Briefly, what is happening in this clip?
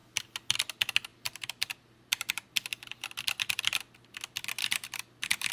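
Deepcool KG722 mechanical keyboard, with Gateron red linear switches and ABS keycaps, being typed on in quick runs of key clacks with brief pauses between them.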